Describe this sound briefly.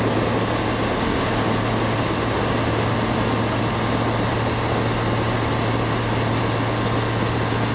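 Rotax 912ULS flat-four engine and propeller of a Zenith STOL CH 701 running at full takeoff power as the plane lifts off: a steady drone over a broad rush of noise.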